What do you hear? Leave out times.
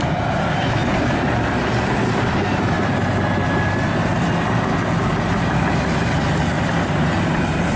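Six-rotor drone's motors and propellers running steadily: a constant low hum with faint, slowly wavering whines above it.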